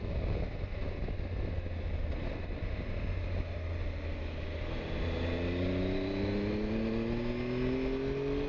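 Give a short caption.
Triumph Tiger 1200's three-cylinder engine pulling up through the gears.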